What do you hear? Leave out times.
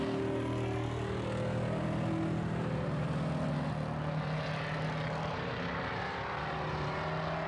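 Engines of several pickup-based stock race trucks running at race speed, a continuous mix of engine notes rising and falling as the trucks come past and go around the oval.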